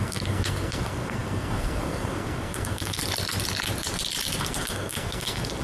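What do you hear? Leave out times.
Hi-Chew candy's plastic wrapper crinkling as it is unwrapped.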